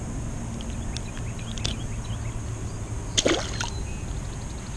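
A bluegill tossed back into the lake, landing with a small splash about three and a half seconds in, over a steady low rumble and a few faint handling ticks.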